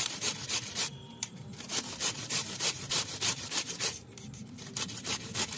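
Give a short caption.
Cauliflower being grated by hand for a paratha filling.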